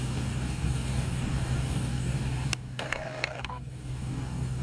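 Wind buffeting the camera microphone as a steady low rumble over surf washing onto the beach. About two and a half seconds in a sharp click cuts the rumble down, followed by brief handling clatter, and another click and clatter comes near the end.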